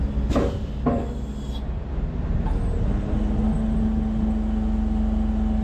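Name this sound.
truck engine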